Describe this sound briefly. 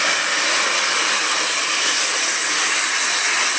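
Bulleid Battle of Britain class steam locomotive 34067 Tangmere hissing steam steadily and loudly as it draws slowly past at close range.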